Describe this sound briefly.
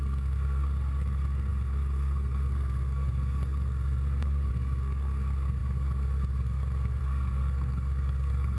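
Engine of a Hobbico Hobbistar 60 RC floatplane running close to an onboard camera as the model taxis on the water.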